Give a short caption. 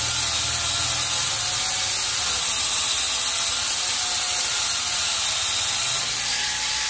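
Electric angle grinder fitted with a chainsaw converter attachment, its chain cutting into a log: a steady high hiss of chain through wood over a motor whine that wavers up and down as the load changes.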